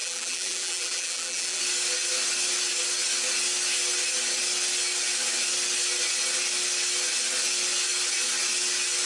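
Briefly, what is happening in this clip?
iRoaster 600 drum coffee roaster running, with green coffee beans tumbling and rustling in the rotating drum early in the roast, over a steady hiss and hum from its motor and fan.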